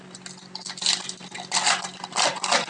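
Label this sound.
foil wrapper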